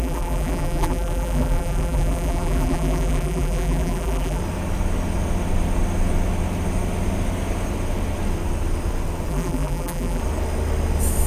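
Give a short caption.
Car driving on the road, a steady low engine and road rumble whose pitch shifts a few times.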